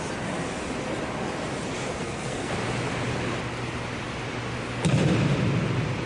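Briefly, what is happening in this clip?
Steady rushing noise of a large gym hall's ventilation.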